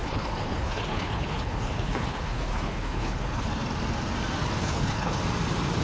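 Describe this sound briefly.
City street traffic: the engines of passing motor vehicles running, with a continuous road noise.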